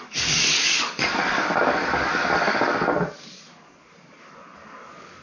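A long drag on a hookah: air rushing through the hose and the water in the glass base bubbling for about three seconds, stopping suddenly. After it there is near quiet while the smoke is held.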